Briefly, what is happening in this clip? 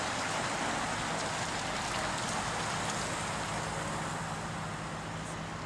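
MAN TGX 18.680 V8 truck with a refrigerated semi-trailer driving slowly away: a steady engine hum under a hiss of engine and tyre noise, fading gradually as it pulls off.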